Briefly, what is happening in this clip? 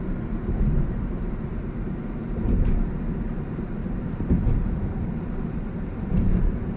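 A car driving at road speed: a steady low rumble of tyres and engine, with a few brief bumps.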